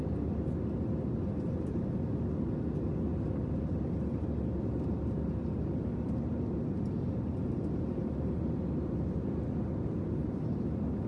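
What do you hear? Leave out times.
Steady drone of an Airbus A320-214's CFM56-5B4/P turbofans and airflow, heard from inside the economy cabin, with a faint steady whine running through it.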